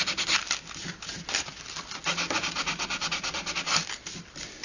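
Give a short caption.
Sandpaper rubbed back and forth in quick, repeated strokes over the wooden tote of an old hand saw, scrubbing off spots of old paint.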